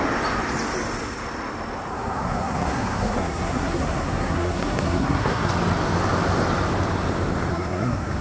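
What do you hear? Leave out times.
Steady low engine hum running throughout.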